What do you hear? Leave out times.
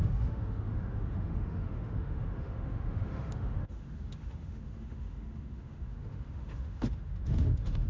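Tyre and road noise heard inside a moving car.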